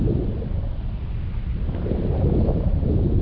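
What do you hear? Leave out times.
Wind buffeting the microphone of a camera on a selfie stick during a tandem paraglider flight.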